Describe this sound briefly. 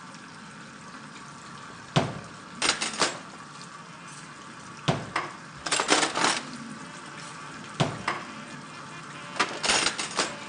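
Kitchen sounds: china cups and cutlery clinking irregularly, a dozen or so times, some clinks ringing briefly, over a steady hiss.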